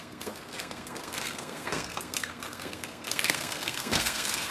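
Thin plastic packaging bag crinkling and rustling as it is pulled off a printer, growing louder over the last second and a half.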